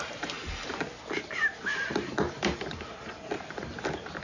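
Scattered light clicks and knocks of hard plastic being handled on a kids' battery-powered ride-on motorcycle, with a couple of short high squeaks about one and a half seconds in.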